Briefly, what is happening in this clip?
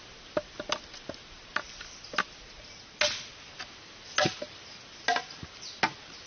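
Machete blade chopping at a green bamboo pole.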